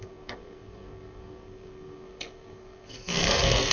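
Industrial single-needle sewing machine: its motor hums steadily, with a few light clicks of fabric handling. A little over three seconds in, it runs in a short burst of stitching lasting under a second, the start of a seam joining the trouser pieces.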